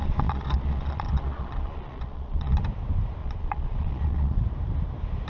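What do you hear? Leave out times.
Wind from a paraglider's flight buffeting the camera microphone: a steady low rumble, with scattered small clicks and creaks.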